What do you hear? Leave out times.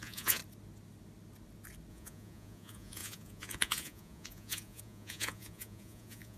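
Slime-making handling sounds: scattered small clicks and taps of a plastic palette container, sequins and soft slime pieces against a glass dish.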